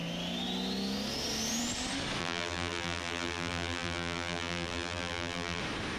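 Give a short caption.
Ford Falcon's turbocharged Barra inline-six making a full-throttle pull on a chassis dyno, a run that made 560 kW at the wheels.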